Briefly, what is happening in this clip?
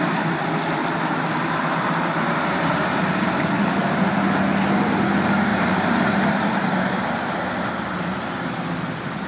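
Forklift engine running steadily at work.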